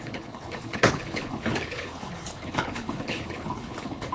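Wooden twirling whisk turned inside an ostrich egg through a drilled hole, knocking and scraping against the inside of the shell with irregular clicks as it beats the yolk and white together.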